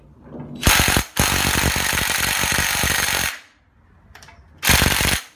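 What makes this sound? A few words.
impact wrench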